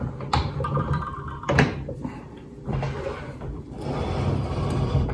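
Clicks and knocks from the Wen benchtop mortiser's operating lever and head being worked by hand, sliding it up and down its steel columns: two sharp clicks, then a low rumbling, scraping noise.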